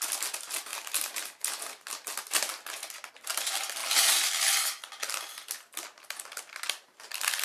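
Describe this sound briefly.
Thin plastic bags crinkling as they are cut open with scissors and shaken out, with small plastic building bricks clicking and clattering onto a porcelain plate.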